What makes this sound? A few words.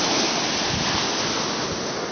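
ocean waves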